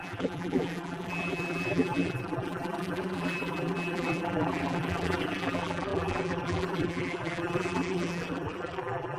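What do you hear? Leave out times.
Road traffic: small motorcycles and a car passing close by, engines running steadily.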